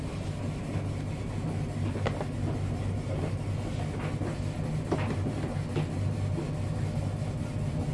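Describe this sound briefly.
A steady low mechanical hum, with a few light clicks and taps scattered through it.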